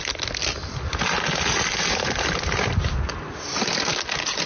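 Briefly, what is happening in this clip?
Plastic bags of frozen vegetables crinkling and rustling as they are handled and packed into a chest-style fridge-freezer.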